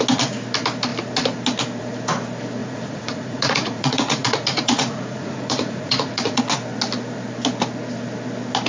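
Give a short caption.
Typing on a computer keyboard: irregular runs of keystrokes broken by short pauses, over a steady low hum.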